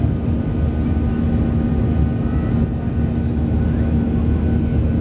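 Boeing 737 jet engines running at climb power, heard inside the passenger cabin as a steady, loud rumble of engine and airflow noise with a constant low hum under it.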